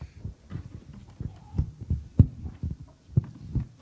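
Microphone handling noise at a lectern: a run of dull, irregular thumps and rustles, with the loudest knocks about two and a half seconds in and again shortly before the end.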